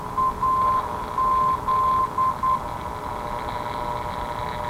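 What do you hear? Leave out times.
A non-directional aircraft beacon's Morse identifier 'AZ' (dit-dah, dah-dah-dit-dit) heard as a keyed whistle tone on a WW2 BC-453 beacon receiver, over a steady beat tone and receiver hiss.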